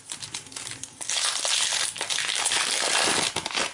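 Foil wrapper of a Panini Prizm trading-card pack being ripped open and crumpled in the hands: a dense crinkling, loudest from about a second in until near the end.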